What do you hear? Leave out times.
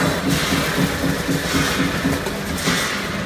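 Automatic premade-bag filling and sealing machine running.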